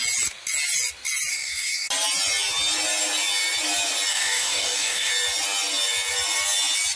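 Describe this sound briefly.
Angle grinder grinding the edges of steel knife blades.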